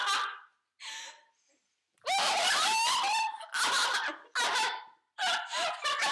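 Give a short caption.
Two young women coughing, gagging and crying out in loud fits after taking spoonfuls of dry ground cinnamon, the powder catching in their throats.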